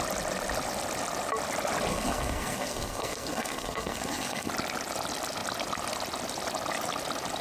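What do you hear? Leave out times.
Food cooking in a clay pot over an open wood fire: a steady hiss of liquid being poured in and simmering, with scattered sharp clicks and knocks.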